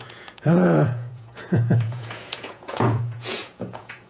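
Cables and plugs being handled on a desk: a few short knocks and clicks, with a brief wordless 'hmm' from a man about half a second in and a low hum coming and going under them.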